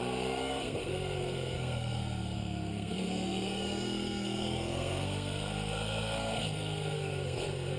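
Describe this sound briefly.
Ducati Hypermotard 1100's air-cooled L-twin engine on track, its revs climbing and falling back over and over as the bike accelerates, shifts and slows for corners. Heard close up from a camera mounted low on the bike's belly.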